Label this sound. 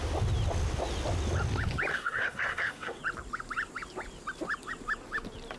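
chick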